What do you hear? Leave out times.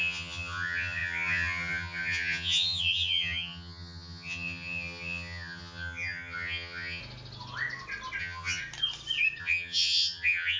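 White-rumped shama singing a long, varied run of whistles and chattering phrases.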